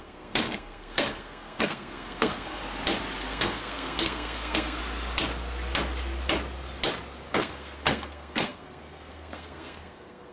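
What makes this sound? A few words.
wooden block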